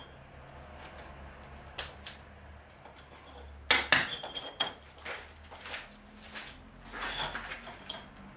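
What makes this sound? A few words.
hammer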